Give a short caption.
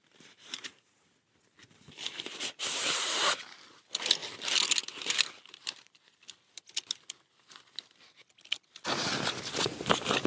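Nylon fabric rustling and crinkling in short bursts as a folding camp chair is pulled from its stuff sack and handled, with light clicks as its shock-corded poles are fitted together.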